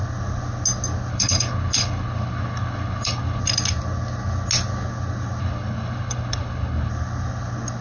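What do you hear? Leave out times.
Metal pieces of a Diamond disentanglement puzzle clicking and clinking against each other as they are turned and fitted together. The clicks are sharp, irregular and spaced by pauses, each with a brief metallic ring.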